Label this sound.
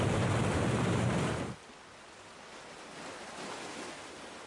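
water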